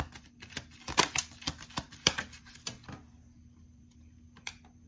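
A deck of tarot cards shuffled by hand: a quick run of sharp card clicks and slaps for about three seconds, then a single tap near the end.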